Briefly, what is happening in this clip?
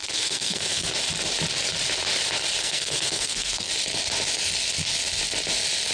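Chopped cavolo nero (Palmkohl) leaves frying in hot olive oil in a pan. A loud, steady sizzle is shot through with crackles, and the leaves are stirred with a spatula.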